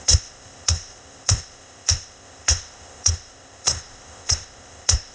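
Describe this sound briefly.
Hammer pounding a quarter-inch steel rebar trap stake with a washer welded to its top into the ground.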